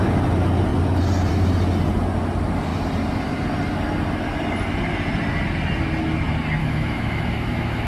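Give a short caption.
Class 769 bi-mode train pulling away on its diesel engines, a steady low drone that fades as it leaves.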